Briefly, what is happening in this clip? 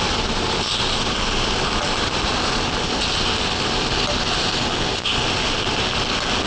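Tofu pieces frying quietly in a caramelizing sauce in a stainless steel skillet, a steady sizzle, with occasional sharp clicks of metal tongs and spatula against the pan as the pieces are turned.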